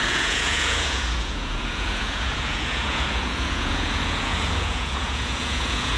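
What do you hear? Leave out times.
Road traffic on a city street: several vehicles pass one after another.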